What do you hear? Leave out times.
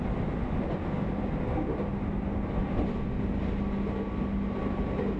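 Abukuma Express 8100 series thyristor phase-controlled AC electric multiple unit running along the line: steady wheel-on-rail rumble with a steady electrical hum and a few short knocks.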